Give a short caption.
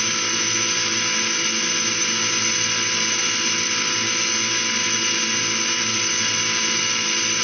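CNC milling machine running steadily: the spindle whines while an endmill cuts a metal block, a constant machine drone made of several fixed high tones.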